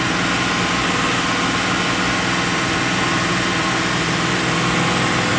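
2017 Chevy SS Sedan's 6.2-litre V8 held steady at about 2,500 rpm, its stock bimodal exhaust running with the valves closed (tour mode) so only one tailpipe per side is open. The exhaust drone stays at an even pitch and level, reading about 84–85 dBA on the meter, under the 95 dBA limit.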